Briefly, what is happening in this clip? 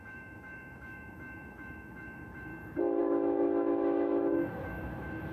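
Union Pacific freight locomotives sounding a multi-chime air horn in long blasts for a grade crossing.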